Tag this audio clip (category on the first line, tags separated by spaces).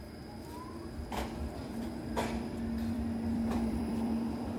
Sound effects > Vehicles
city field-recording Tampere traffic tram